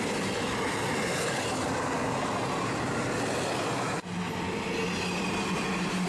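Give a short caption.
Double-stack container cars of a CSX intermodal freight train rolling by: a loud, steady rumble and rattle of steel wheels on the rails.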